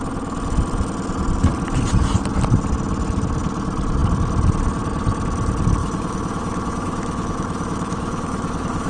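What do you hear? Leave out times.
Boat engine running steadily at low idle, a constant low hum.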